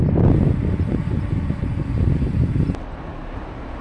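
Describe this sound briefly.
Wind rumbling on the microphone while riding, mixed with traffic noise.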